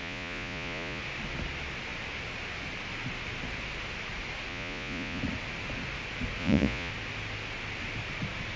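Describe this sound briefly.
Steady hiss from a phone microphone's background noise.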